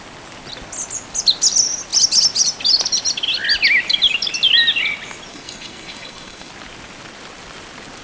Dartington, Devon, UK - soundcamp2015dartington blackbird and robin at hall in dark